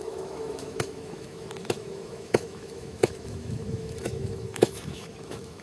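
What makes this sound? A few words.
knocking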